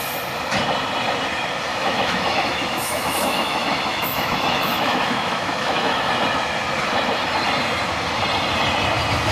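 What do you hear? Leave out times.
Container freight train of flat wagons rolling past at speed close by: a steady rumble, with sharp clacks from the wheels over the rail joints throughout.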